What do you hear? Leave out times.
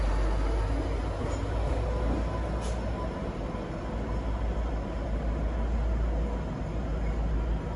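V/Line N class diesel-electric locomotive running past along the platform and pulling away, a steady engine and wheel rumble that stays heavy in the low end.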